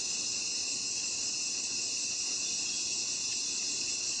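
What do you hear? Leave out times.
Dense, steady chorus of night insects chirping, high-pitched and unbroken.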